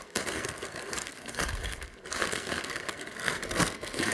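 Brown kraft packing paper crumpling and crinkling as it is handled and pulled out of a cardboard box, with a brief pause about two seconds in.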